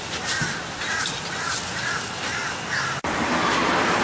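A bird calling in an even series of about six short, arched calls, roughly two a second, over outdoor background noise; the sound cuts out abruptly just after three seconds.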